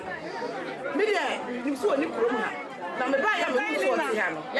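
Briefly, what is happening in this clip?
Speech: a woman talking into a handheld microphone, with other voices chattering over her.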